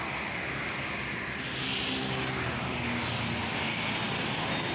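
Steady outdoor traffic noise with a motor vehicle's engine hum, which grows louder about one and a half seconds in.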